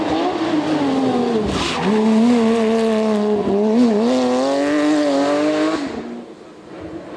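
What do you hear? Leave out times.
Porsche 911 GT3 rally car's flat-six engine revving hard, its pitch climbing and dropping with each gear change and lift through the bends, with tyres squealing in the corners.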